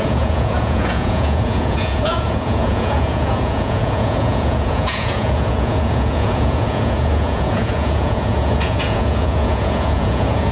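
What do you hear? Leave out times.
Steady loud roar of a restaurant kitchen's lit gas wok burners, with a few sharp clinks of metal cookware and utensils.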